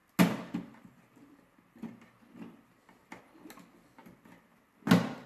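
Wall light switch being pulled out of its electrical box: two sharp clacks, about half a second in and near the end, with fainter clicks and scrapes between.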